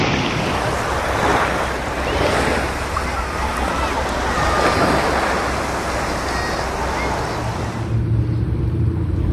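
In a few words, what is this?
ocean waves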